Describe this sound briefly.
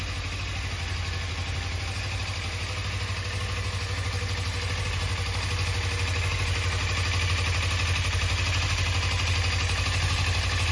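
Suzuki V-Strom 250's 248 cc parallel-twin engine idling steadily.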